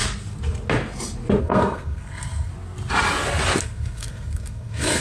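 Chipboard block and wooden board being handled on a workbench: a few sharp wooden knocks between one and two seconds in, and short rubbing, sliding noises as the pieces are moved into place.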